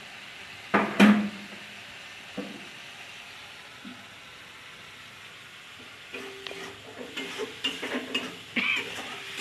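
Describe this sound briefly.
Metal spatula stirring and scraping in a steel kadai of frying tomato-and-spice masala, with a light sizzle.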